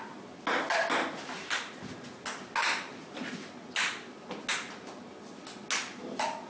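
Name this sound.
ping pong ball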